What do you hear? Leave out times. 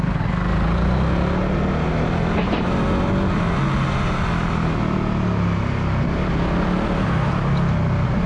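Suzuki Raider R150 Fi motorcycle's single-cylinder four-stroke engine running on the move, its pitch rising and falling with the throttle, under a steady rush of road and wind noise.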